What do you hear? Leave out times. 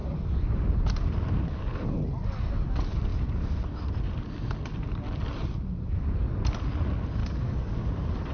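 Mountain bike ridden fast down a dirt trail: heavy wind buffeting on the action camera's microphone over the rumble of tyres on the ground, with sharp clicks and rattles from the bike over bumps.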